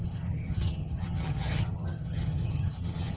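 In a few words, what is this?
plastic bag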